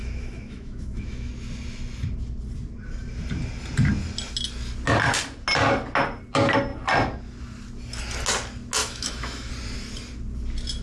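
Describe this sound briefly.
Metal clinks, taps and scraping from a chrome Moen shower valve trim plate being worked by hand against tile.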